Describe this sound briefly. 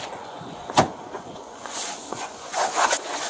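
Handling noise from a body-worn camera as the officer walks and gets into a patrol car.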